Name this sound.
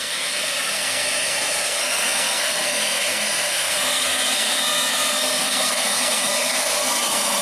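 cordless drill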